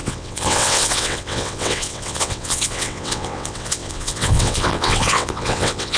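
Food packaging crinkling and rustling as it is handled, with scattered light clicks and knocks.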